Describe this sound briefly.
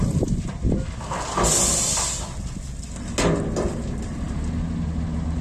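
Heavy machine engine running at idle.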